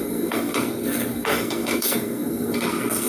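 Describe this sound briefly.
Metal ladle stirring a thick vegetable mash in a stainless steel pot, with a few sharp taps and scrapes of the ladle against the pot, over a steady low hum.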